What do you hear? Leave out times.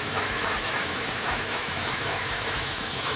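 Lamb pieces sizzling hard in a very hot frying pan that is flaring with flame, while a handheld butane torch blows onto the meat.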